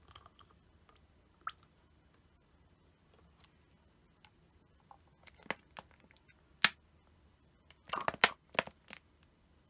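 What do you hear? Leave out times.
Irregular sharp clicks, taps and crackles of a plastic oil bottle and its cap being handled and tipped over a paper cup.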